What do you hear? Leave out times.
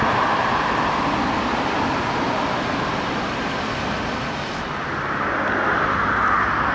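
Steady city road traffic noise from passing cars.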